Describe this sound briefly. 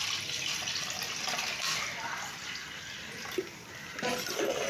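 Carrot juice poured from a plastic bowl into a kadai of liquid, a steady splashing pour.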